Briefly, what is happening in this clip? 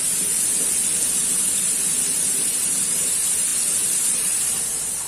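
Pan of tofu, meatballs, onion and minced meat sizzling steadily after a little hot water was added.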